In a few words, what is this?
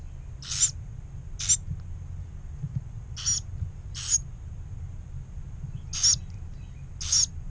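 wren chick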